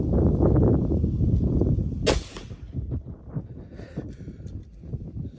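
A single rifle shot: one sharp crack about two and a half seconds in. Under it runs a dense low rumbling noise, which stops when the shot goes off.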